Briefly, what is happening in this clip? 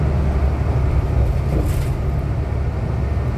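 Inside a 2010 New Flyer DE60LF hybrid articulated bus under way, with its Cummins ISL diesel and Allison hybrid drive: a steady low rumble mixed with road noise.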